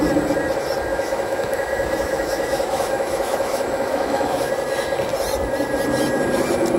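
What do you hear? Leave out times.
Radio-controlled Volvo model excavator working its boom and bucket in the soil, its motors running in a steady hum that starts and stops in stretches as the arm moves.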